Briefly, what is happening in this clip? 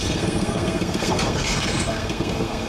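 Roller hockey play: a handful of sharp knocks from sticks, puck and boards.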